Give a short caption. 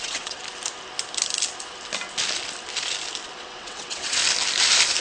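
Plastic instant-ramen wrappers crinkling and broken dry noodles tipping out of them into a pot, in several bursts of crackling.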